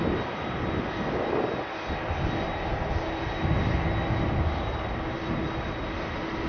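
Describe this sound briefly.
A McDonnell Douglas MD-11 freighter's three jet engines running at taxi power.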